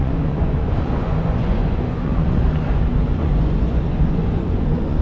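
Steady low rumble of a nearby vehicle, with a constant engine hum underneath.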